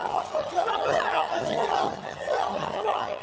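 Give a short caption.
Several women's voices shouting and yelling over one another in a scuffle, a jumble of high overlapping cries with no clear words.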